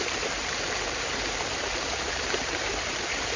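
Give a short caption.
Small garden fountain splashing and trickling from its stone bowl into the basin below.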